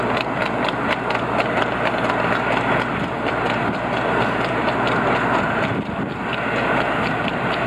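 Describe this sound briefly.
Steady engine and road noise of a vehicle driving along the road, with the quick, even clatter of a trotting horse's hooves on tarmac.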